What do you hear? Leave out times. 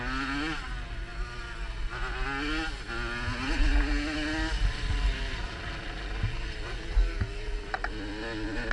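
Two-stroke moped engine revving up and down as it is ridden hard, heard on board, with rattles and knocks over the bumps.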